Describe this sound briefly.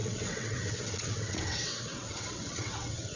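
Potato and onion samosa filling frying in ghee in a non-stick kadai, sizzling softly as it is stirred with a wooden spatula, with a few light taps of the spatula against the pan.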